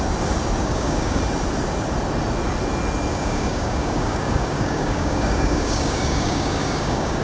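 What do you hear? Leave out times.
Steady city traffic rumble from the elevated expressway across the river, with wind buffeting the phone's microphone.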